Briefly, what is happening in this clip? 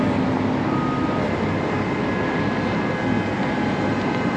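1994 Subaru Legacy Touring Wagon, with its turbocharged EJ22T flat-four, driving around the parking lot, engine and tyre noise mixed with wind buffeting the microphone.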